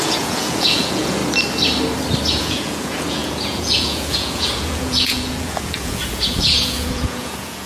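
Small birds chirping in short, repeated calls over a steady low rumble, with a couple of sharp clicks about two thirds of the way in; the sound fades out near the end.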